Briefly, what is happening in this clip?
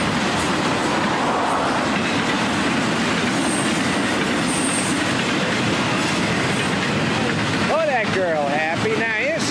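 Florida East Coast Railway intermodal freight train passing close by: a loud, steady rolling noise of loaded freight cars and steel wheels on the rails that keeps up without a break.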